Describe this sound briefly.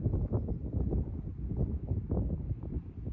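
Wind buffeting a phone microphone.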